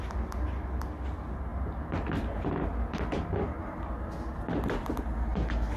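Scattered soft knocks and clicks, bunched about two to three and a half seconds in and again near five seconds, over a steady low rumble: footsteps on a wooden laminate floor and handling noise from a hand-held camera.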